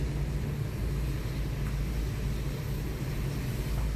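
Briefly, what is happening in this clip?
Steady low engine and road rumble heard from inside a moving car's cabin on a wet road, with a few short hisses along the way.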